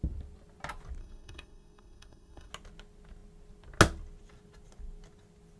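Plastic clips of a laptop display's hinge cover clicking and creaking as the cover is pried off by hand, with one much louder snap about three and a half seconds in.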